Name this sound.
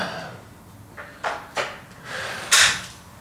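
sigh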